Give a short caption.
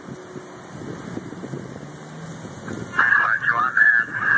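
Gusty dust-storm wind buffeting the phone's microphone in uneven surges, with stretches of muffled, unintelligible police scanner radio audio.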